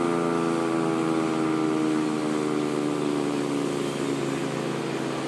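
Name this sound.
tornado siren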